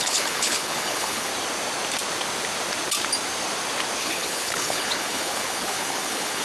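Footsteps on a rocky dirt trail and rough stone steps: scattered irregular clicks and scuffs over a steady outdoor hiss, the sharpest about three seconds in.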